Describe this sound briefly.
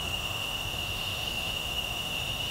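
Steady chorus of night insects: one continuous high-pitched drone.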